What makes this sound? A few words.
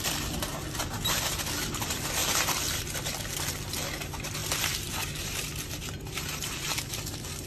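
aluminium foil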